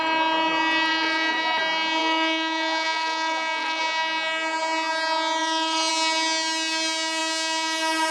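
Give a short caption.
Twin WAM4 electric locomotives' horn sounding one long continuous blast as the container freight approaches.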